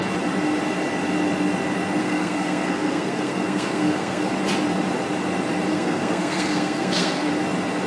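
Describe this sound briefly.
Steady mechanical hum of a fan or ventilation unit with a few fixed pitches.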